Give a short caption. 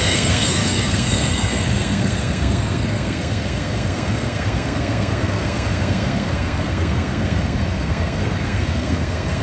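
Double-stack container cars of a CN intermodal freight train rolling past on a curve: a steady low rumble of steel wheels on rail.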